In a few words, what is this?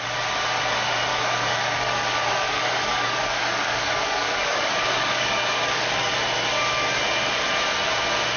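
hair dryer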